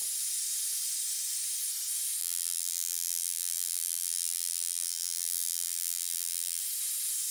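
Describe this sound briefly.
Hairdryer blowing steadily, a loud, even hiss of rushing air.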